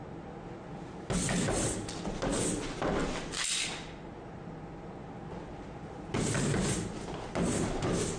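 Two quick flurries of sharp impacts, about five or six blows each, with a short echo: hand and pistol-muzzle strikes landing on a striking pad held against a training partner's body.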